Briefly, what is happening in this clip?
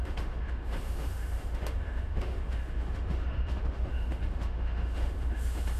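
Passenger train moving over the station tracks.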